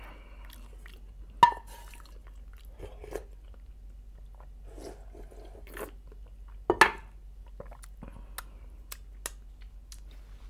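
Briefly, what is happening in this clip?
Close-up eating sounds of a person having fish soup: sipping broth from a wooden spoon and the bowl, and chewing, with scattered small clinks of spoon and bowl. Two sharp clacks.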